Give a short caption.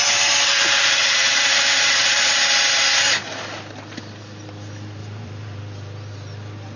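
Cordless drill spinning a wire wheel brush against a differential cover bolt held in locking pliers, cleaning the bolt.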